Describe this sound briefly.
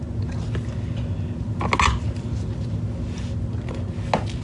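Steady low hum of a lab room, with a few light clicks and taps from small tools and parts being handled at a soldering bench.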